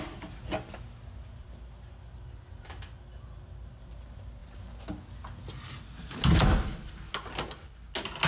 Sound effects > Objects / House appliances
House Front Door & Locks
Front door of a house being unlocked and opened from inside, and then shut and locked again.
front-door, household